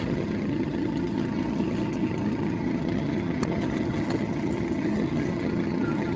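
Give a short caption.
Mercedes-Benz Citaro city bus engine running steadily with an even hum, neither revving nor falling away.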